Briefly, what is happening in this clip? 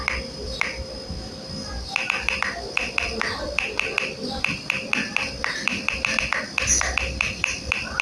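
Phone touchscreen keyboard clicks, one short click per key tapped while typing, in quick irregular runs with a few brief pauses between words.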